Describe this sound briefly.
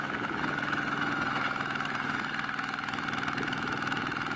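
Kubota ZT155 single-cylinder diesel engine of a walking tractor running steadily under load as its wheels churn in mud.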